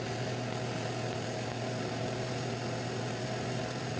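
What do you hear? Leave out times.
Laser engraver running while it marks metal.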